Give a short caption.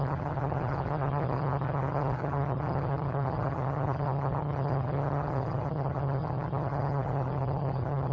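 A steady low hum under a constant, even hiss that does not change.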